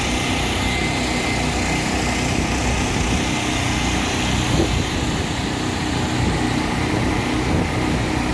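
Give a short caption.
Small portable generator engines running steadily.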